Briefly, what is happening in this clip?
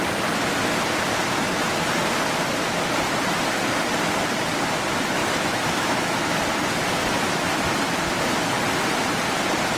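Creek water rushing steadily over rocks, an even, unbroken noise.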